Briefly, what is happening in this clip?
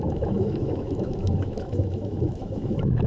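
Scuba diver breathing through a regulator underwater.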